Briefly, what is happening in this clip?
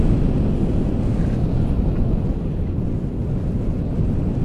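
Wind buffeting the camera's microphone during a tandem paraglider flight.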